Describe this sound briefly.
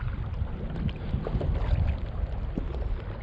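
Wind buffeting the microphone in a steady low rumble, with small scattered splashes and drips of water from kayak paddling.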